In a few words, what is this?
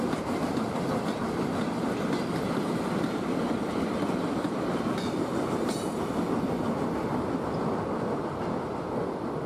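steam train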